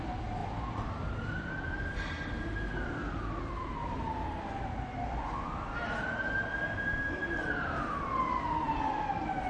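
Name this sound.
siren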